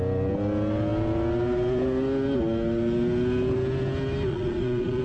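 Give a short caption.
Ducati Panigale V4 R's 1,000 cc V4 engine with open racing exhaust, heard onboard under hard acceleration.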